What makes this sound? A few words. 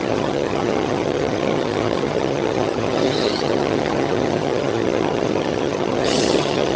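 breathing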